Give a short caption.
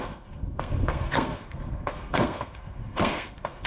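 Glock 22 .40-calibre pistol firing dozens of shots, in quick pairs and short strings with brief pauses between, as a competition course of fire is shot.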